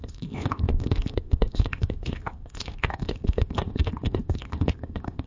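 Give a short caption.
Close-miked ASMR mouth sounds layered over one another: a dense, irregular stream of wet clicks and smacks.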